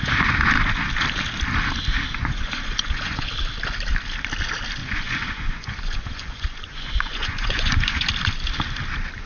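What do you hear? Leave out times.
Water sloshing and gurgling close against a kayak, with scattered small knocks and clicks of gear being handled.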